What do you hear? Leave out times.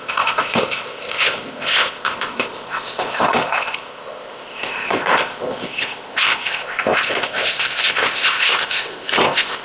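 Hands working at a workbench, handling and pulling apart a small foam RC plane: a busy run of irregular clicks, knocks and crackles.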